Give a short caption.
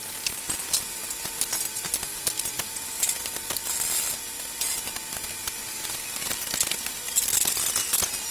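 Metal parts and hand tools clicking and clinking as a small metal-cutting bandsaw is reassembled: many scattered short clicks over a steady faint hiss.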